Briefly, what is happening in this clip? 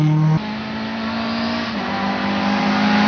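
Lada 2107 rally car's four-cylinder engine revving hard, its pitch climbing through each gear and dropping on every shift and lift, over several passes joined by sudden cuts.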